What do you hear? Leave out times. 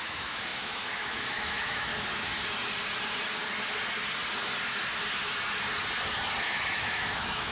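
LSWR T3 No. 563, a Victorian 4-4-0 steam locomotive, stands with steam escaping and hissing steadily.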